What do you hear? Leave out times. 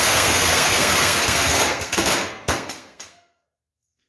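A tray of about 600 small firecrackers, their fuses linked in one line, going off together.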